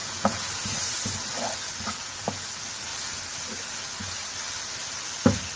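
Chopped leeks and mushrooms sizzling in oil in a frying pan as they are stirred with a spatula. The spatula knocks against the pan a few times, loudest near the end.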